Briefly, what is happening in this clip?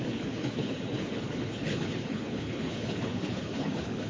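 Double-stack container well cars of a Norfolk Southern intermodal freight train rolling past: a steady noise of steel wheels on rail, with repeated light clicks as the wheels cross the rail joints.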